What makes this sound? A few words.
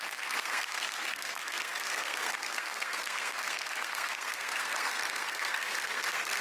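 audience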